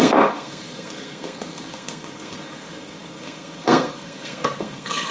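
A seasoning shaker set down on a kitchen worktop with a sharp knock just after the start, then a second sharp knock about three and a half seconds in, as of dishes or a utensil being handled.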